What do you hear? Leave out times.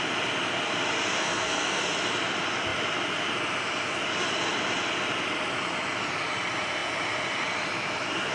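Hot air rework station blowing a steady hiss of hot air from its nozzle onto an FPC connector at about half airflow, heating the solder to lift the plastic connector off the phone board.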